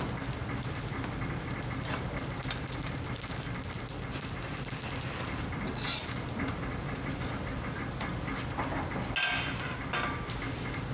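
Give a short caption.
Food sizzling on a flat-top griddle, with scattered clicks and scrapes of a metal spatula against the plate.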